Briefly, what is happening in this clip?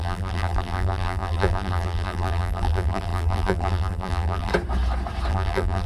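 Hand-cranked erekiteru, a friction static-electricity generator, running.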